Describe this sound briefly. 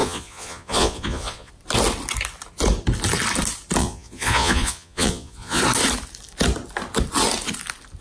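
Hands squeezing and kneading a large mass of glossy slime mixed with clay and glitter: irregular sticky squishes with many short clicks and crackles.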